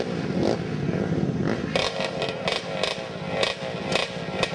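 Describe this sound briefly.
ATV engines revving and running hard as quads drag race, the engine note climbing and falling as they launch and shift.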